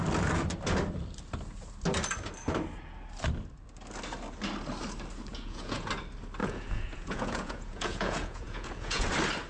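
Scrap metal being shifted and loaded by hand: scraping with irregular clanks and knocks, the sharpest about three and a half seconds in.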